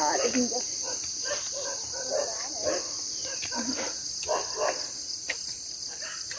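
A steady high-pitched insect chorus, typical of crickets, with faint voices talking now and then.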